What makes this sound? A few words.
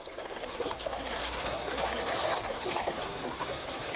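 stream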